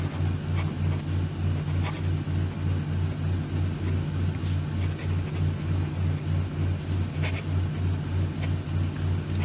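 Hero 565 fountain pen's fine nib writing on notebook paper: faint scratching of the pen strokes, with a little feedback but not scratchy. A steady, evenly pulsing low hum runs underneath.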